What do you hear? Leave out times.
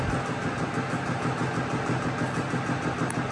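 Metal lathe running with a carbide turning tool cutting a steel bar in the chuck.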